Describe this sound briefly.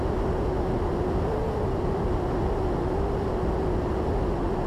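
Yamaha YZF-R6S sport motorcycle's inline-four engine running at a steady cruise, its even note wavering only slightly, over a steady rush of wind noise.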